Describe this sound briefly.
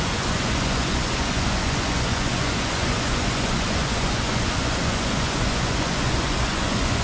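Waterfall pouring, a steady, unbroken rush of falling water.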